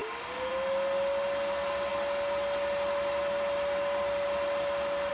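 Shop vac driving a desoldering nozzle, switched on with its motor whine rising over the first half-second, then running steadily with rushing air as it sucks molten solder off the DC jack's joints. Its pitch begins to drop right at the end as it is switched off.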